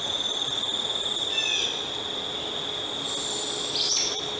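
Insects trilling in one steady, even high-pitched drone. Over it come a few short falling bird chirps about one and a half seconds in, and a brief high bird call near four seconds in.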